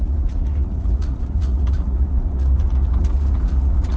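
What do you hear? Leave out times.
Truck jolting over bumps: a steady low rumble with scattered creaks and knocks.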